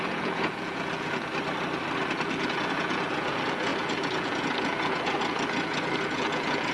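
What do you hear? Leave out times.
A boat's engine idling steadily under a broad hiss.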